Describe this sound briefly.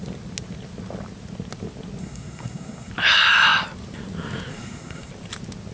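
A man chugging a can of beer.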